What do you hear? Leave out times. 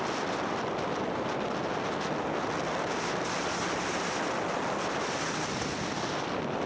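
Steady wind rush buffeting the microphone of a camera on a moving motorcycle, with the motorbike's engine humming faintly underneath.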